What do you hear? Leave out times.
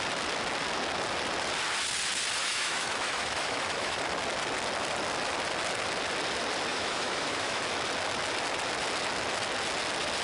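Steady wind rush over a motorcycle-mounted camera's microphone at highway speed.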